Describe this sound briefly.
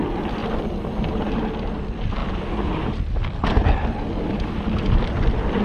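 Orbea Laufey hardtail mountain bike descending a dry dirt trail at speed: wind buffeting the microphone and tyres rumbling over the ground, with frequent clicks and rattles from the bike as it hits bumps.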